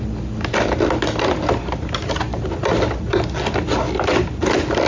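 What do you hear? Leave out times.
Hands working a model train out of its fitted packaging: irregular sharp clicks, taps and scrapes.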